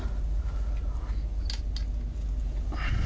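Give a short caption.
Scattered light clicks and short scrapes of metal being handled: a nut being fitted by hand onto a starter motor's mounting stud. A steady low hum runs underneath.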